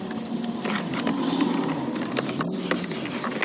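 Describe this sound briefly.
A wet wipe rubbing over a car's plastic dashboard and stereo buttons.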